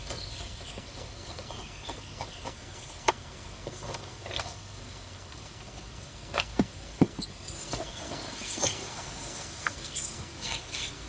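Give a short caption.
Scattered sharp clicks and taps.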